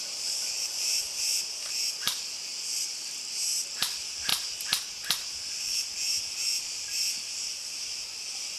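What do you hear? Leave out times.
Cicadas chirring steadily in a high, continuous drone.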